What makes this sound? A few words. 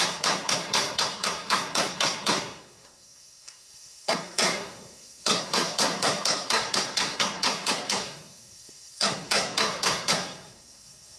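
hammer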